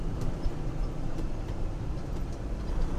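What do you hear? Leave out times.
Steady engine drone and road rumble inside the cab of a Freightliner Cascadia semi truck under way.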